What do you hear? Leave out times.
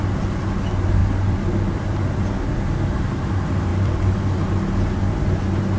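Steady low hum over constant background noise, with no distinct events.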